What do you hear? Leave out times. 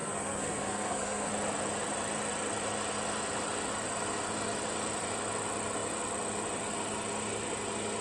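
Diesel engine of a loaded Scania coal dump truck running under load as it drives by on a gravel haul road, a steady heavy hum mixed with tyre and body noise.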